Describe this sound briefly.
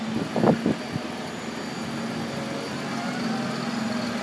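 Machinery running with a steady noise and a faint high whine. It builds gradually and is loudest in the last part.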